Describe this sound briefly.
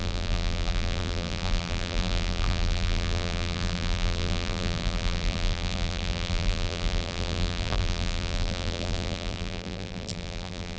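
Escalator running.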